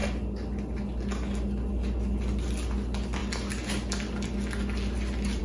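Dry nori seaweed sheet crackling and rustling as it is folded by hand into a cone-shaped hand roll: a string of small, irregular clicks over a steady low hum.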